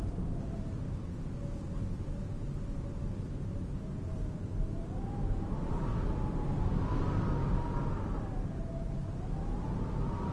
St. Thomas Oldridge Chapel, Oldridge Rd, United Kingdom - wind at the altar
St. Thomas Oldridge Chapel near Whitestone recorded to Olympus LS 14 via a pair of Brady omni (Primo) mics spaced on a coathanger on the altar facing into the main nave. Typical spring day, sunshine, rain, breezy. Recorded at about 2.15 pm
3 April 2018